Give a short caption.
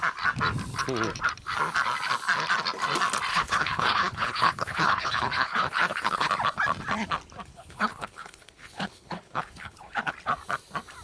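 A flock of Aylesbury ducks quacking loudly and continuously.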